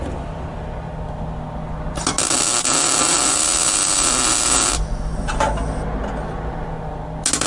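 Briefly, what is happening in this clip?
MIG welder laying plug welds in sheet steel, joining a subframe connector to a 1968 Mustang's floor and rail.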